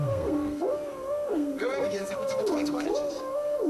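A cat-like wailing cry that swings up and down between a low and a high note, about four rises and falls, with gliding steps between the notes.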